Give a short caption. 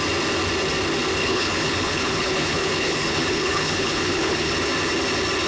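Space Shuttle solid rocket booster firing during powered ascent, heard from a camera mounted on the booster itself.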